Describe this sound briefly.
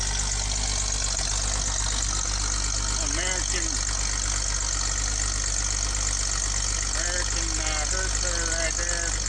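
1980 Chevy K20's 292 straight-six running at a steady idle, warming up after a cold start on the manual choke with the choke pushed partly in.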